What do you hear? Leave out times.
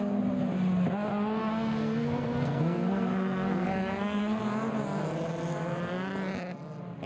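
Several autocross race cars running hard on a dirt track, their engines revving up and falling back in pitch over and over as they race.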